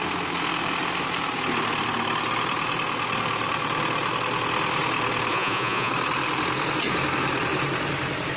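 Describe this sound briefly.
Diesel farm tractor pulling a trolley heavily loaded with sugarcane, its engine running steadily and growing louder as it comes closer.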